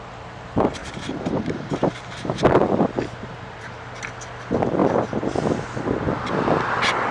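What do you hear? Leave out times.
Road traffic.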